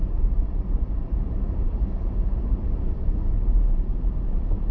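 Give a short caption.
Steady low rumble of a Toyota Land Cruiser Prado driving slowly: engine and road noise.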